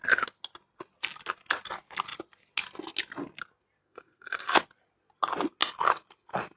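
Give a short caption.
Close-miked eating sounds of braised beef bone marrow.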